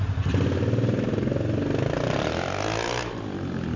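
Modified semi-automatic mini dirt bike (pit bike) engine running loud as it is ridden, revving up through the middle and then easing off.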